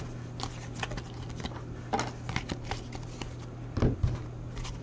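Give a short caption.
Topps Chrome baseball cards being flipped through and shuffled by hand, with scattered light clicks and taps of card against card over a steady low hum.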